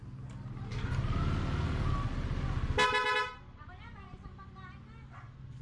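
Yamaha Aerox scooter being started: a rising whirr and rumble for about two seconds, then one short horn toot about three seconds in. The engine is being re-enabled after the GPS tracker's remote shutdown relay was released by text command.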